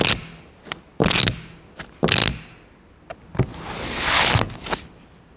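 Close-miked poker chips clicking as they are picked up and dropped: three short clatters about a second apart, with a few light ticks between. Then a swish of playing cards being handled on the felt table, growing louder for about a second before it stops abruptly.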